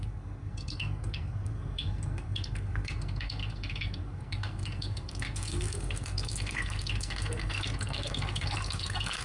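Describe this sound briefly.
An egg frying in hot oil in a wok. A few scattered crackles and pops.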